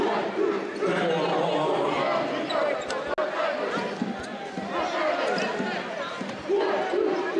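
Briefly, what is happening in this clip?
Basketball game in a gym: the ball dribbling and bouncing on the hardwood court, with players' and crowd voices calling out.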